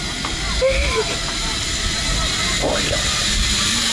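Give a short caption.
Zip-line trolley running along the steel cable as a rider approaches and passes close by.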